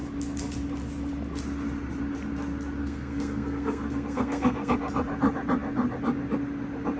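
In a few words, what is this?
dog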